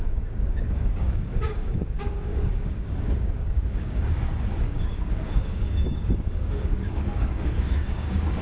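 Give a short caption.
Freight cars of a slow manifest train rolling past: a steady low rumble with wheels clacking over the rail joints and a few brief high-pitched wheel squeals.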